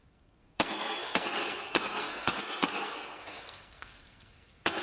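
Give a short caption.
Two rapid strings of shots from a Tokyo Marui S&W M&P9 gas blowback airsoft pistol.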